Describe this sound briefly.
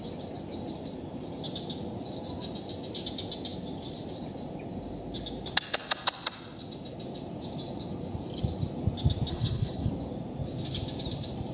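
Steady high-pitched insect chorus with pulsed chirping from a rice paddy.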